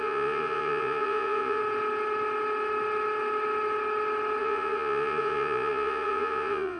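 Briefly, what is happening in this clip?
DCC sound decoder in a model Class 37 diesel playing a Mirrlees-engined Class 37 sound through a small EM2 speaker.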